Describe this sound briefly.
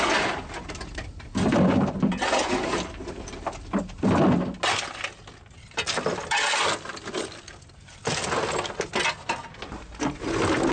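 A metal hand tool striking and scraping at the fire-weakened rock of a cave wall, chunks and gravel breaking off and crumbling to the floor in irregular bursts.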